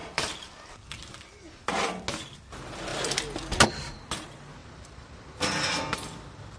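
BMX bikes landing and rolling on concrete: a string of sharp clacks and knocks from tyres and frames, with rolling tyre noise between them. The loudest impact comes about three and a half seconds in.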